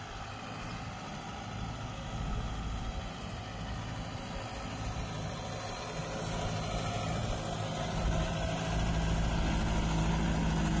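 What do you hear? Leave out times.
Kubota 4WD tractor's diesel engine running steadily as it pulls a cultivator through the soil.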